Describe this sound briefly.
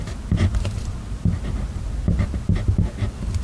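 Diamond colored pencil writing on kraft paper: faint scratches and light taps of the tip as it is set down and lifted for short, separate strokes.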